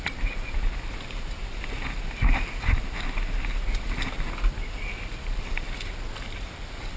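Sportfishing boat lying slow beside a hooked fish: a steady low rumble with water and wind noise along the hull. Two sharp knocks come about two seconds in, half a second apart.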